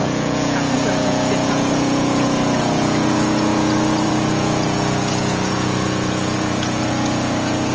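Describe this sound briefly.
Pump motor running steadily, a constant mechanical drone whose pitch wavers slowly, typical of pumping out floodwater.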